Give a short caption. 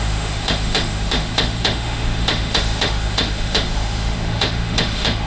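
A hammer driving plastic cap nails into roofing underlayment.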